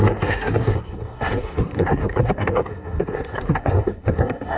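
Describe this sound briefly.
Underwater sound heard by a camera inside a crab pot: a rough, churning wash of water, with frequent irregular clicks and knocks from Dungeness crabs and the pot's wire mesh moving against the camera.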